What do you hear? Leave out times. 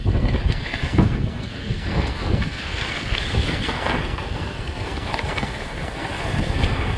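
Wind buffeting the microphone with the continuous hiss and scrape of a ski bike's skis running over groomed snow at speed.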